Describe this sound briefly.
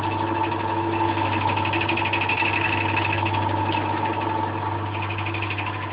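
A 0.45 kW six-pole Marelli three-phase induction motor runs on single-phase current through a capacitor. It makes a steady low electrical hum and a mechanical whirr as its shaft and rubber coupling turn a small DC motor.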